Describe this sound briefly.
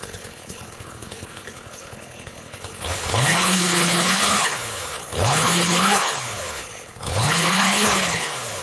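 Chinese-made two-stroke chainsaw idling.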